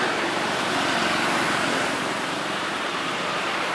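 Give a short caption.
Road traffic on a city street: cars and motorbikes passing, a steady wash of engine and tyre noise.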